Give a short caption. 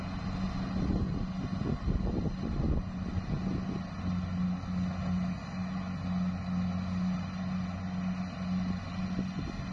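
Rice combine harvester running while it cuts lodged rice, a steady engine and machinery hum heard close to the cutting header.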